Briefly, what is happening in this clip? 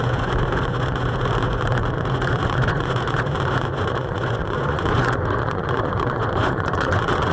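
Steady wind rush over a handlebar-mounted camera's microphone, with road-bike tyre and road noise, while riding at about 30 km/h, under a faint steady hum.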